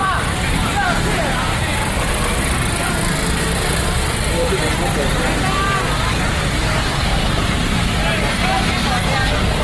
Datong St., Shalu Dist., Taichung City - noisy market
Traditional markets, Very noisy market, Street vendors selling voice, A lot of motorcycle sounds